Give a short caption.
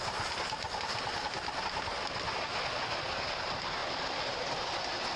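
Miniature live-steam locomotive pulling away with a train of ride-on passenger cars: a steady hiss of steam and exhaust.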